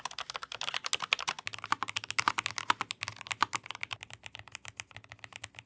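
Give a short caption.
Fast touch-typing on low-profile mechanical keyboards, a dense, rapid run of key clicks. The typing moves from a Logitech MX Keys Mechanical to a Lofree Flow with Kailh Full POM switches and back again.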